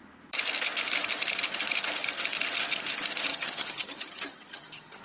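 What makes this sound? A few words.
shopping trolley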